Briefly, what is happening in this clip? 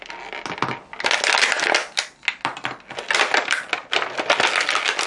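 Thin clear plastic blister tray crackling and creaking as it is flexed and toy figures are popped out of its moulded slots, in dense runs of crackles with brief lulls.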